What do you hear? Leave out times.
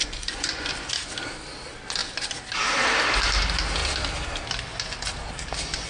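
Clicks and small metal rattles of a seized hand-held air tool being worked by hand.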